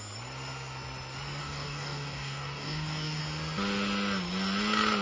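Small brushless outrunner motor spinning a plastic propeller on a bench test, its throttle raised in steps so the whine climbs in pitch in several jumps. The biggest jump, nearly four seconds in, brings it higher and louder.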